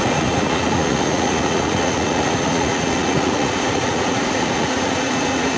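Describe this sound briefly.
Handheld electric air blower running steadily with a whine, blowing air through a narrow plastic nozzle to inflate a latex balloon.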